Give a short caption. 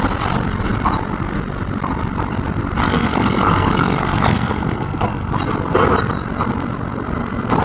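Kobelco hydraulic excavator's diesel engine running steadily while its bucket tears into a brick house.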